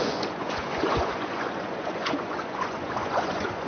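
Fast, shallow water of a small creek running steadily over gravel, with a few faint splashes and a light knock from the water and landing net.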